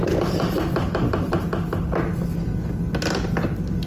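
Light plastic clicking and rattling from an inspection camera's probe and cable being pushed around inside a plastic tool case: a quick irregular run of clicks for about two seconds, then a short burst a little later.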